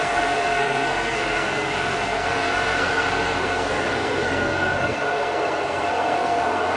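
Steady, loud machine noise with a constant whine that does not change in level or pitch.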